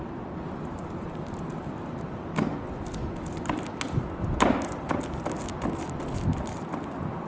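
Ballet slippers stepping and shifting in a thick layer of drywall mud and acrylic paint on a plywood platform. Irregular knocks and smacks start about two seconds in, loudest about halfway through and again near the end, over a steady outdoor background noise.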